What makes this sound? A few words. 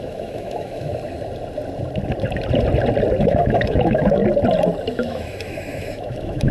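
scuba bubbles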